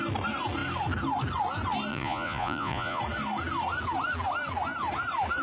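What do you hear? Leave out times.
Vehicle siren sounding a fast wail.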